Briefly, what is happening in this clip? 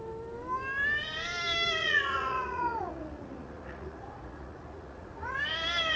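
Cats yowling in a fight, long wavering howls that rise and fall in pitch, one after another. These are the loud threat calls of a cat standoff.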